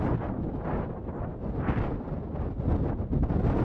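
Wind buffeting the microphone outdoors, a gusting, rumbling noise that swells and dips unevenly.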